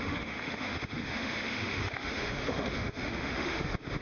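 Strong wind buffeting the microphone over rushing seawater and spray sweeping across a sailing yacht's deck in gale conditions, a loud, steady noise.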